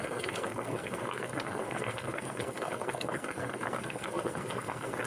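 A pot of chicken and vegetable soup boiling steadily: a dense, even patter of small bubbles popping at the surface of the broth.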